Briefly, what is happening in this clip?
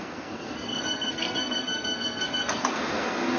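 London Underground S Stock train's door-closing warning.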